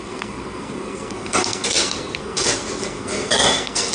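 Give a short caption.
Paper mailer envelope rustling and crinkling as it is handled, in several short bursts of crackle.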